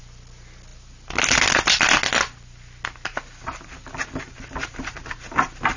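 Tarot cards being shuffled by hand: a dense, second-long flurry of card clicks about a second in, then lighter scattered clicks and slides of cards.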